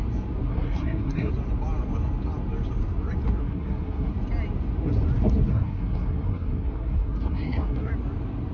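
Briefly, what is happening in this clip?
Steady road noise inside a moving car's cabin: tyres on the pavement and the engine running, heard as a low, even rumble.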